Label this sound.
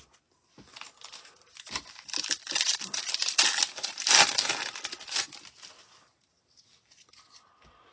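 card pack wrapper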